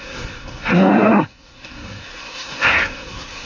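A man's strained grunt of effort, held at one pitch for about half a second, while struggling with a fallen dirt bike, followed by a shorter breathy exhale. Dry leaves rustle and crunch underfoot throughout.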